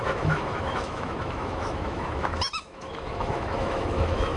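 Labrador retrievers panting in their kennel runs, over a steady background noise.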